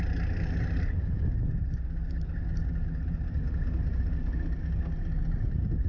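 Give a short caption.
Fishing boat's engine running steadily at idle, a low drone and hum.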